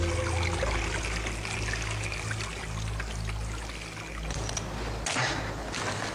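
A faint steady hiss, then a few sharp clicks and one louder crack as dry wooden sticks are handled and laid out by hand.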